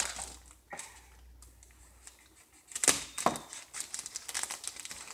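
Plastic and packing material crinkling and rustling as a boxed computer is unpacked by hand, with two sharp, loud sounds half a second apart a little after three seconds in.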